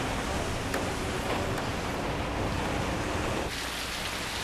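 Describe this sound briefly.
Steady rain noise inside a bus, with a faint low engine hum.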